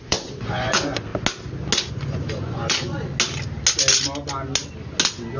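A hand hammer striking a steel knife blade, cut from a plough disc, on a steel post anvil: about a dozen sharp metallic blows, irregularly spaced at roughly two a second.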